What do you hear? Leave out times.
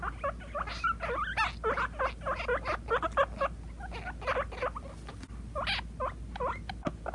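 Newborn guinea pig pup squeaking.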